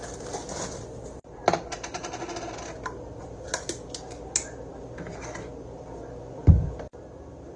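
Quick clicking and crackling of a plastic peanut butter jar lid being twisted open, then one heavy thud as the jar is set down on a wooden cutting board near the end.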